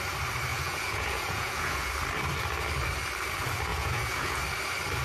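Bosch electric hand mixer running steadily on its lowest speed, its wire beaters whisking softened butter and condensed milk into a cream in a plastic bowl.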